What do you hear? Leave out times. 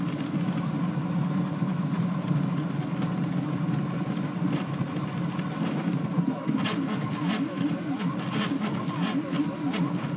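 Delta 3D printer running a fast print: its stepper motors hum and whine steadily, the pitch sliding up and down as the print head changes speed, with scattered short ticks over a steady fan whir.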